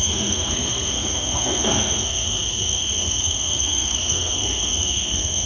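Insects droning in a steady high-pitched chorus in a tropical mangrove forest, with a low rumble underneath.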